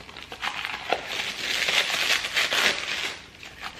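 White packing paper rustling and crinkling as it is unwrapped by hand from a drinking glass, in irregular crackles that grow busier partway through and then ease off.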